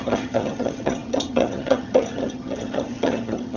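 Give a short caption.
Irregular small metal clicks and taps of a hand tool working at the mounting screws of a corn stove's burn-pot stir motor, over a steady low hum.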